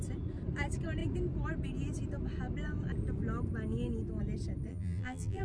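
Steady low road and engine rumble inside a moving car's cabin, under a woman talking.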